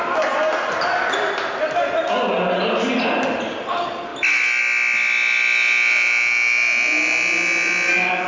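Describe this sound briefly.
Basketball dribbling on a hardwood gym floor among crowd voices.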